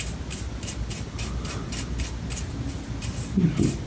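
Soft-bristled lens brush swept in short, quick strokes across the rear element and metal mount of a camera lens: faint, brisk swishing, about three strokes a second.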